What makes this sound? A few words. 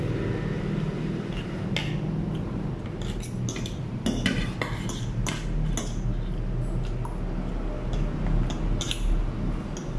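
cutlery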